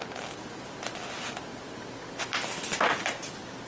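Book pages being handled and turned in a quiet room: faint paper rustles with a few sharp clicks in the second half.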